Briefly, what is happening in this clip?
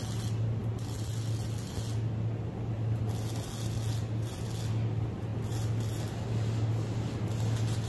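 Wire-feed (MIG) welding arc crackling and hissing steadily as a long weld is run on heavy steel plate, over a steady low hum.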